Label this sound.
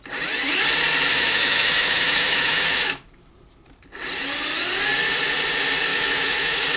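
cordless drill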